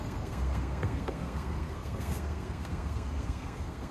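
Steady low rumble of street traffic, swelling briefly about half a second in as a vehicle passes, with a few faint clicks.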